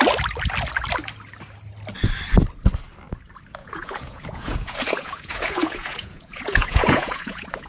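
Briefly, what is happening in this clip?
Shallow lake water splashing and sloshing in several short bursts as a catfish is released by hand.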